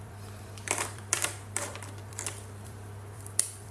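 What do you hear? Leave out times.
Felt-tip marker scratching softly on paper.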